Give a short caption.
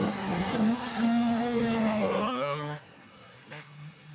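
Enduro motorcycle engines revving hard, the pitch climbing and dropping again and again with throttle and gear changes.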